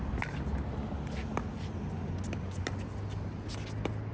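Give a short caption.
Pickleball paddles hitting a plastic pickleball back and forth in a rally: a series of sharp pops at uneven spacing, some loud and some faint.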